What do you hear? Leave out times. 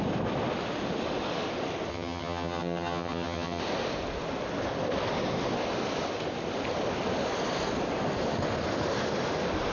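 Rushing, splashing water from a large motor yacht's bow wash and the surrounding chop, with wind buffeting the microphone.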